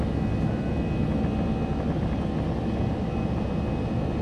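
Steady cabin noise of an Airbus A320-200 in flight, heard from inside the cabin: an even, low rush of engine and airflow noise.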